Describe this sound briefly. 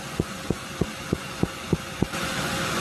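Vacuum running steadily with a constant motor whine, its hose set into the entrance of an underground yellow jacket nest to suck up the wasps.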